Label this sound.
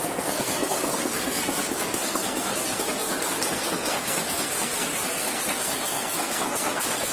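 gunfire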